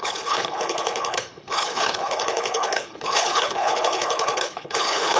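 Western Electric 302 telephone's rotary dial being dialed: four times the dial is wound round and spins back with a rapid, even clicking whir, each return lasting a bit over a second, with short pauses between. The returns are smooth and steady, the sign of a dial working properly.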